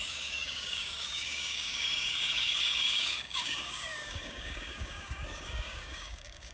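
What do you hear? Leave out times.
Electric motor and gear drivetrain of a radio-controlled rock crawler whining under load as it climbs rock.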